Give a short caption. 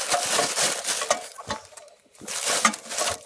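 Rustling and scraping of hands and tools at work under a compact tractor, in two bursts.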